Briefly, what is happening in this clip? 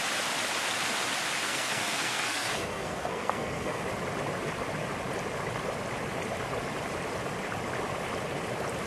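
Water of a volcanic hot-spring stream splashing over rocks in a small cascade.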